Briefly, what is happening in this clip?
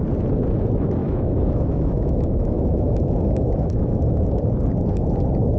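Steady, loud wind rushing over a GoPro's microphone while skiing downhill at speed.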